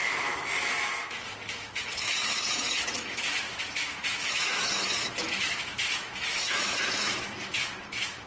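Three-ton manual chain hoist being hauled by its hand chain: rapid ratcheting clicks and rattling chain, rising and falling in surges with each pull, as the hoist lifts a five-ton steel plate.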